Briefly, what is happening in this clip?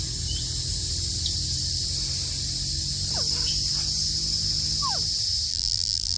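Steady, high-pitched insect chorus, with scattered short, falling chirps from another animal.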